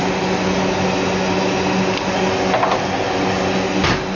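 Steady low hum of a running motor, with a few light clicks and a single knock about four seconds in.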